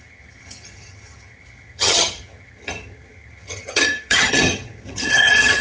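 Flat steel plates and a steel rule being picked up, set down and slid about on a steel welding table: a string of light metallic clanks and scrapes, starting about one and a half seconds in.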